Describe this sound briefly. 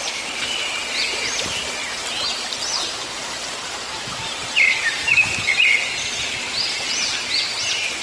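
Small shallow stream running steadily over stones.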